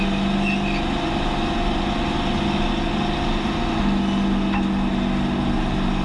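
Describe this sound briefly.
Hobby stock race car's engine heard from inside its cabin, running at a steady low cruise, its pitch stepping up and down a little several times with the throttle, over a constant rumble of road and wind noise.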